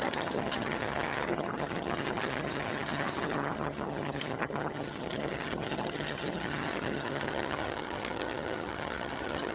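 Fat-tyre bicycle rolling fast downhill over loose gravel and rutted dirt: a steady tyre rumble with constant small clicks and rattles as the rigid, unsuspended bike jolts over stones.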